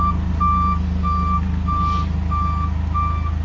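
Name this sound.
forklift alarm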